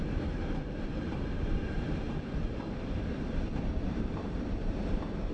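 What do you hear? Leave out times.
Freight train passing close by: a steady rumble with the wheels clattering over the rails.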